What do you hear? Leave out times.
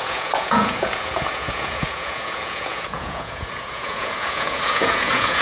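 Chicken pieces sizzling in oil with onion, garlic and leek in a stainless steel pot, with scrapes and sharp knocks from a cooking utensil against the pot as it is stirred.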